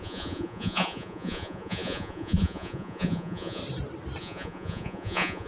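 Hands rubbing and mixing a crumbly flour, butter and egg mixture in a steel bowl: soft scraping rustles about twice a second, with one sharper click near the end.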